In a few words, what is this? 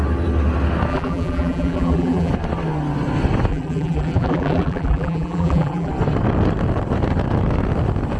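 powerboat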